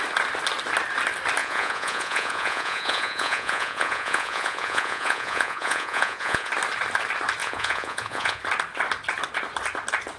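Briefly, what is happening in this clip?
Congregation applauding.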